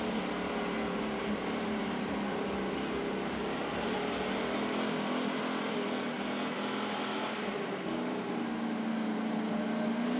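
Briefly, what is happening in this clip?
Off-road 4x4 vehicle's engine running steadily.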